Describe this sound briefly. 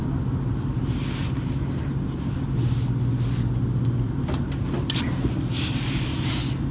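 A steady low hum.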